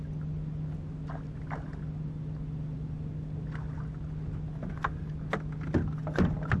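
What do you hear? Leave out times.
A steady low hum runs throughout.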